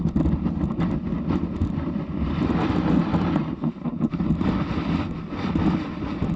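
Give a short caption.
Snowboard sliding and carving over packed snow.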